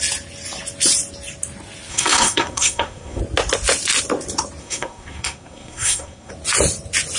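Scattered metallic clinks and taps of hand tools and parts being handled on a Honda Supra X 125 engine opened up for a cam chain check, over a faint steady tone.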